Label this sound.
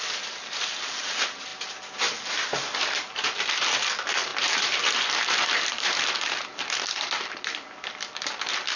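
plastic bag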